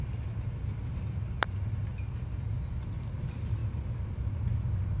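A golf putter strikes a ball once, a single sharp click about one and a half seconds in. A steady low rumble runs under it.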